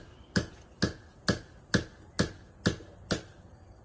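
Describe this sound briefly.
A hand tool striking the wood of a tree stump.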